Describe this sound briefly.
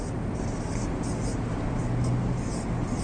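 Marker pen writing on a whiteboard: a faint run of short scratchy strokes, irregular and broken by brief gaps, as letters are drawn.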